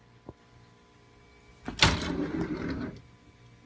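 Wooden kitchen drawer pulled open about two seconds in, sliding on its runners with a sharp start and a scrape lasting about a second; a small click comes about half a second in.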